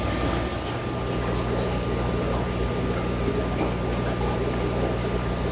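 Steady low electrical hum with a thin high whine over a soft even hiss, unchanging throughout.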